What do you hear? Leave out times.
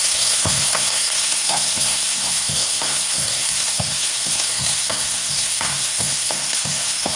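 Chopped onions sizzling in hot oil in a non-stick frying pan, stirred with a wooden spatula that clicks and scrapes against the pan many times. The sizzle grows slowly quieter.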